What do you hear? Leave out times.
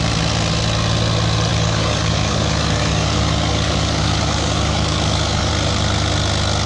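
Massey Ferguson 385 tractor's diesel engine running steadily under heavy load while hauling a trolley out of soft ground.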